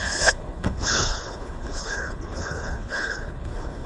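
A woman breathing hard from exertion while doing squats, heard close on a clip-on microphone: a run of short, hissing breaths, about one a second.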